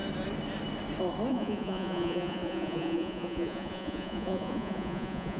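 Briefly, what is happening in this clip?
Ex-ČD class 750 'Goggle' diesel locomotive idling at a standstill.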